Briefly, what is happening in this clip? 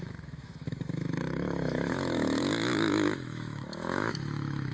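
Kawasaki KX450 motocross bike's four-stroke single-cylinder engine revving up and falling back again and again as it is ridden round a dirt track.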